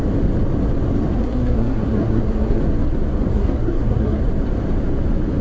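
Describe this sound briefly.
A car driving at a steady speed: a continuous rumble of road, tyre and engine noise, strongest in the low range.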